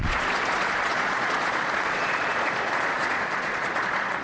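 Audience applauding steadily, dying away near the end. A short, loud low thump comes right at the start.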